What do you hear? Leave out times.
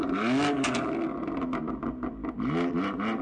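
2018 BMW M4 Competition's twin-turbo inline-six revved again and again at a standstill through a custom titanium exhaust, heard from behind the quad tailpipes: a string of rising revs.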